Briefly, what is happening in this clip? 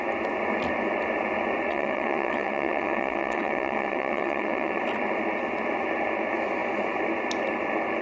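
Steady single-sideband receiver hiss and static from a Yaesu FT-950 HF transceiver's speaker, with no station coming through, as the set is tuned across the 10-metre band.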